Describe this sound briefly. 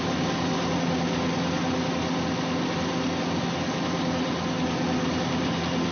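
Yanmar 850 rice combine harvester running steadily while cutting and threshing rice: an even engine hum with the rush of the working machinery, heard from the operator's seat.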